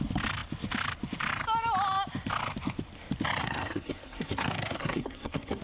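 A horse galloping over turf: steady hoofbeats with its breathing pulsing in time, about two to three strides a second, getting closer. A short wavering higher-pitched cry cuts in about one and a half seconds in.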